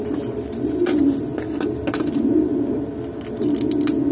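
Snap-off utility knife cutting open a plastic blister pack, with sharp clicks and snaps of the plastic as the screwdriver bit is freed; the loudest snap comes about half a second in. A steady low hum runs underneath.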